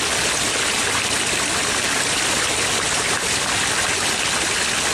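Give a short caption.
Water jets from a row of stone dragon-head spouts splash steadily into a pond, a continuous even rush of falling water.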